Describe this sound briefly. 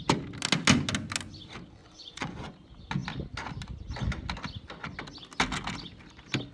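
Old, brittle plastic escape hatch frame being pried off a school bus's roof.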